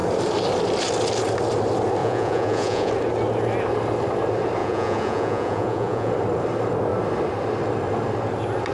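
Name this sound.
skis on snow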